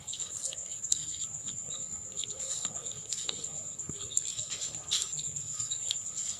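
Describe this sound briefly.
Kitten licking its fur while grooming: faint, quick rhythmic licking with small clicks. A steady high-pitched whine runs underneath.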